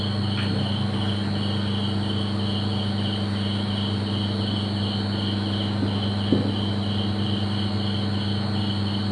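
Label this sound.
cricket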